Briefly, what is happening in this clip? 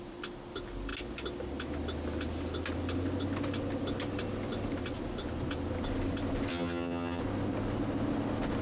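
GMC Yukon's engine running.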